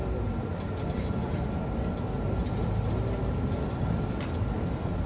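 Cabin of a Mercedes-Benz Citaro C2 city bus under way: a steady low engine rumble with a faint constant high whine and a few light rattles.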